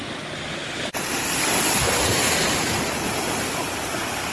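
Small waves breaking and washing up a gravel-and-sand beach, with a louder wave breaking about one and a half seconds in.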